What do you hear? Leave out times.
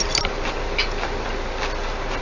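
Close-miked chewing with faint, scattered mouth clicks.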